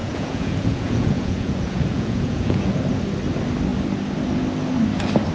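A steady low rumbling noise, with a single sharp click near the end.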